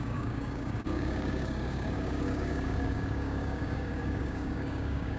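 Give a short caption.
Quad bike (ATV) engine running steadily while riding along a dirt trail.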